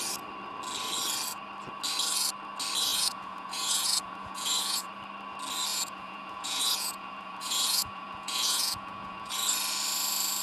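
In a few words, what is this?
knife sharpener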